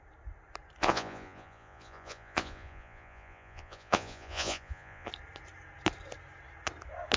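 Scattered sharp clicks and knocks, about eight of them at uneven spacing, the loudest about half a second in and about three and a half seconds in.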